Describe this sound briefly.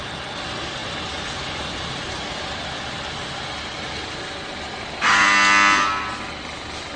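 Steady machine hum of the batch oven's electric fan motors running.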